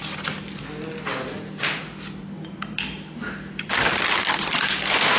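Plastic pouch of chia seeds crinkling as it is handled: a loud, dense crinkling for nearly two seconds starting about four seconds in, after a few scattered rustles and clicks.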